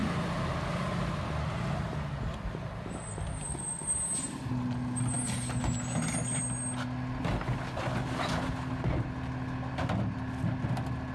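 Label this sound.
garbage truck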